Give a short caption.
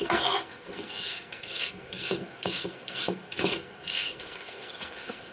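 A small hand brush scrubbing a tarnished metal plate from an old sewing machine.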